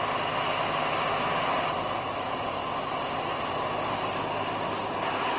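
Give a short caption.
Diesel locomotives of the Thai state railway.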